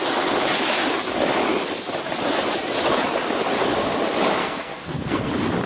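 Snowboard sliding and scraping over packed piste snow as the rider carves turns, the noise swelling and easing with each turn, mixed with wind buffeting the camera's microphone.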